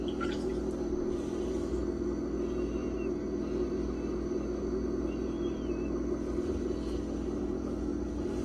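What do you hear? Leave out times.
Steady low hum of room noise.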